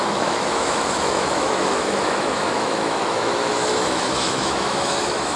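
Steam tank locomotive moving slowly, with a steady hiss of steam and a faint low hum underneath and no distinct exhaust beats.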